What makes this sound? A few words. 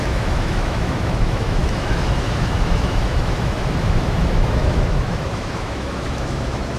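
wind noise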